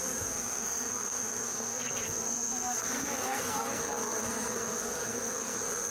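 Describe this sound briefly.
A swarm of flies buzzing steadily around a dead animal.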